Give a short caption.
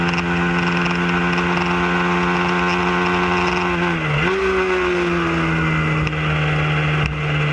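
Hyosung sport bike's V-twin engine running hard at high revs with wind rush over the bike.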